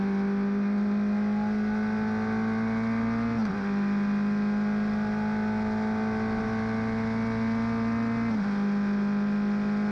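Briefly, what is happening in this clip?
Formula 4 race car's Honda four-cylinder engine heard onboard at full throttle.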